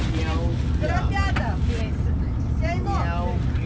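A person talking, with a steady low rumble underneath throughout.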